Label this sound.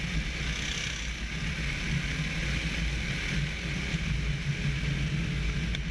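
kart engine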